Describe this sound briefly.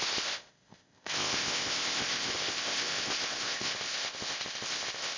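High-voltage arcs crackling loudly in a rapid, continuous buzz of sparks, striking from an electrode onto the foil of a homemade drain-pipe capacitor that has been pushed past its design voltage.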